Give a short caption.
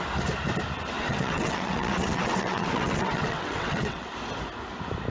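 A Seibu 20000 series electric train passing close by.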